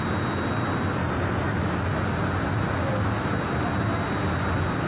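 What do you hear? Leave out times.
Steady industrial roar of machinery and air handling at a car-body dip-coating line.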